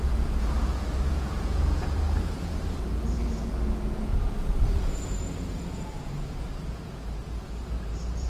Sunday soundscape on my window. Juozapas Kalnius
Klaipėdos apskritis, Lietuva, June 2020